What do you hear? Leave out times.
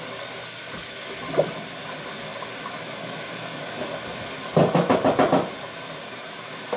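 Kitchen tap running steadily into the sink during dishwashing, a constant hiss of water.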